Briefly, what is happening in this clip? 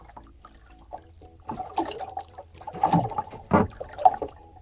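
Sea water sloshing against the hull of a small wooden outrigger boat.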